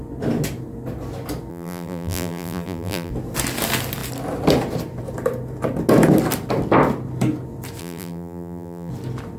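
Kitchen handling sounds: a string of knocks and clatters with some rustling, the loudest cluster about five and a half to seven seconds in.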